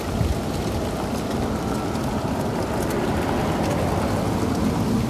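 Strong gusty wind rushing over and buffeting the microphone: a steady noise with uneven low rumbles.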